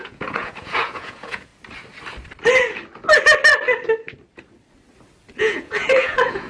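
People laughing and giggling with a little breathy murmuring, in short bursts with a brief quiet pause about two-thirds of the way through.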